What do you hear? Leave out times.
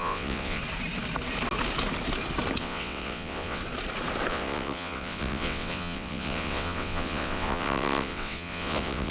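Santa Cruz Hightower mountain bike riding fast down a dry dirt singletrack: a steady rumble of tyres on dirt and loose rock, with the bike rattling and knocking over the bumps.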